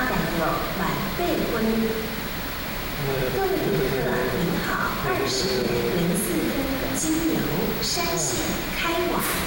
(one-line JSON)
{"title": "Wanhua Station, Taipei City, Taiwan - In the train station platform", "date": "2012-10-31 20:01:00", "latitude": "25.03", "longitude": "121.50", "altitude": "6", "timezone": "Asia/Taipei"}